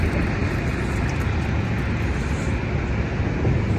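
Steady noise of road traffic on the highway bridge alongside the pier, an even wash with no single vehicle standing out.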